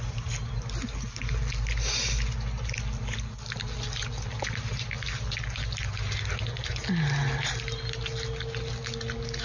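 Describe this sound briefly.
Cane Corso puppies eating raw ground meat from a stainless steel feeding pan: wet chewing and smacking with many small, irregular clicks.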